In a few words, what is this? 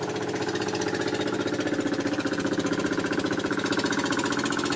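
boat engine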